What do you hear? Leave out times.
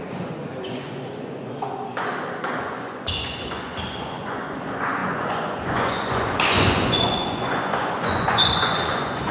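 Table tennis balls clicking off paddles and tables in quick rallies, several tables at once, each hit with a short high ping. Loud voices break in a few times between points.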